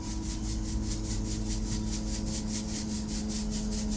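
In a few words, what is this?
soil sieve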